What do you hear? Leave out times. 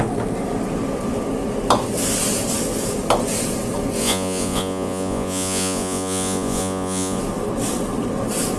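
Pad thai noodles frying with a steady sizzle in a steel wok while a steel ladle stirs and scrapes them.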